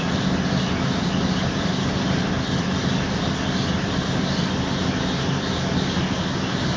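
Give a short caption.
Atta chakki flour mill driven by a 10 HP electric motor, running steadily under load while grinding grain, with a constant hum beneath the grinding noise.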